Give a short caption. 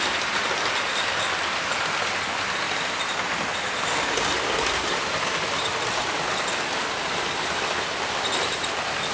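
Model diesel locomotive running on a model railway with a rake of coaches: a steady whir from the motor and wheels, with fine clicking over the rail joints.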